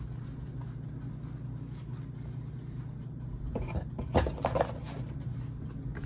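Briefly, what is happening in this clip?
Handling of trading card packaging: scattered rustles, scrapes and light taps.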